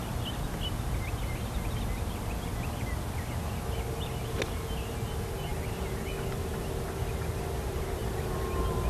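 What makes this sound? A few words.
golf club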